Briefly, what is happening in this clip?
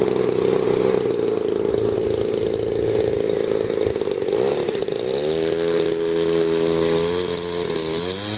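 Engine of a large yellow Cub-style RC model airplane. After a brief rev it drops back and runs steadily at low throttle with the propeller turning.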